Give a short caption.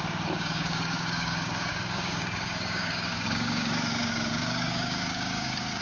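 Small go-kart engine running as the kart drives across a lawn.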